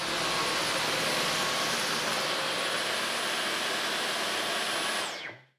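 Dyson V15 Detect cordless stick vacuum's motor running with a steady rushing airflow and a high whine, then switched off a little after four and a half seconds in, its whine falling as the motor spins down.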